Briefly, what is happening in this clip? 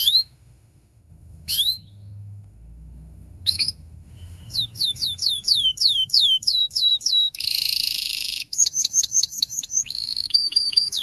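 Domestic canary singing: fast trills of repeated falling high notes alternating with buzzy rolls.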